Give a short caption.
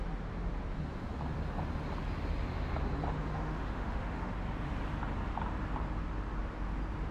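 Car engine idling with a low road rumble.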